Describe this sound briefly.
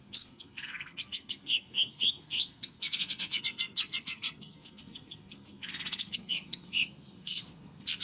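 Long-tailed shrike (cendet) calling.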